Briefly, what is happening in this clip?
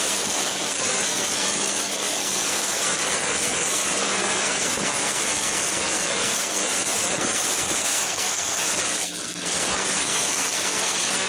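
Wind rushing over the camera microphone on a Polaris Rush Pro-R snowmobile cruising at steady speed, with the sled's two-stroke engine a steady drone underneath.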